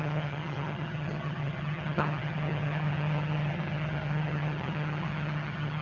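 Steady low mechanical rumble, like an engine running nearby, under a light hiss, with one sharp click about two seconds in.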